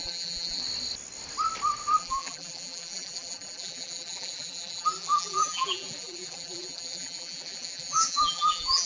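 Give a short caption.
Forest ambience of insects and birds.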